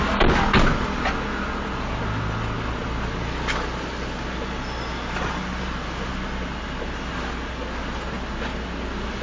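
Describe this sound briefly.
Steady low drone of a stopped fire truck's idling engine heard through its dashcam, with road traffic passing.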